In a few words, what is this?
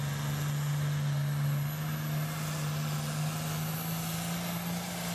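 tractor engine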